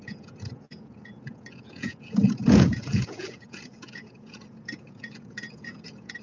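Inside a moving car's cabin: a quiet ride with a light, regular ticking throughout, and one brief louder sound about two and a half seconds in.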